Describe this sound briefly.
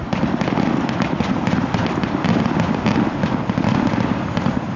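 Aerial fireworks display.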